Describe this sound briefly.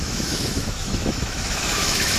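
Wind buffeting the microphone over the rumble of a moving vehicle riding along a road.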